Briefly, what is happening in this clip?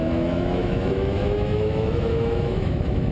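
Onboard sound of a small oval-track race car's engine under way.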